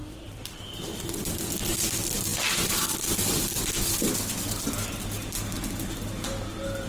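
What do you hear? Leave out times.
Wood fire crackling in a clay stove.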